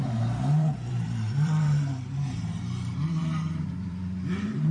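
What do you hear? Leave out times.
Lamborghini Aventador's naturally aspirated V12 through an aftermarket exhaust, idling with repeated throttle blips that rise and fall.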